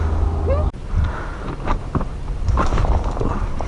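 Footsteps scrambling up loose riprap rocks and gravel: irregular crunches and knocks of stone underfoot. A low steady rumble in the first second cuts off suddenly.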